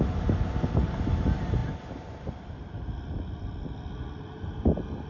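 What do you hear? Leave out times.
Kubota tractor's diesel engine running under load as it ploughs through flood water and mud, with water sloshing and wind buffeting the microphone.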